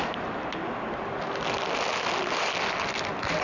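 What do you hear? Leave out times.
Clear plastic saree packaging crinkling and rustling with scattered clicks, as sarees are handled, unwrapped and taken out of their plastic covers.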